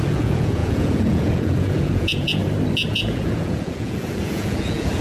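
Steady low rumble of road traffic and engines, with four short high-pitched horn toots in two quick pairs about two seconds in.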